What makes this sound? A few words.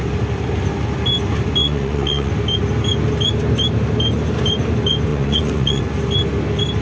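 truck engine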